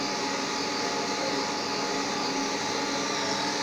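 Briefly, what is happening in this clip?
Paper slitter-rewinder running steadily, its motor and rollers giving a continuous whirring hum.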